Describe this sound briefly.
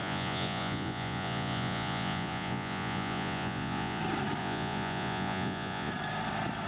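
Kubota farm tractor's diesel engine running under load while its front blade pushes and levels dirt.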